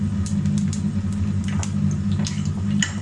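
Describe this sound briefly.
Mustard, fennel and cumin seeds spluttering in hot oil in a frying pan.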